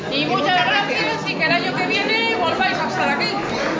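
Only speech: a woman talking, with chatter from other people in the room.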